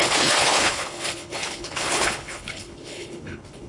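Baking parchment rustling as chilled shortcrust dough is turned out of a glass bowl into a lined metal baking tray: loudest in the first second, then a few softer rustles, dying away in the second half.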